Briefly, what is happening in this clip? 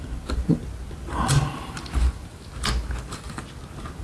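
Scattered sharp clicks and knocks of metal airsoft gearbox parts and a metal rod as the mainspring and spring guide are forced back into the gearbox under compression.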